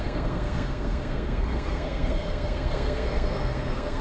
From the station hall, Through the underground road, To the station platform
Chiayi City, West District, 嘉義火車站第二月台